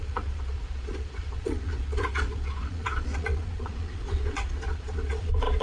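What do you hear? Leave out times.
Irregular light clicks and taps of hands working flexible hoses onto the small metal fittings of a scale-model excavator's hydraulic boom, over a steady low hum.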